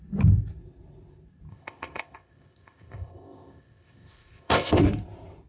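Kitchen handling knocks: an electric stick blender, switched off, knocked and set down on the counter, with a few light clicks, then a loud double knock about four and a half seconds in as the bowl of batter is moved.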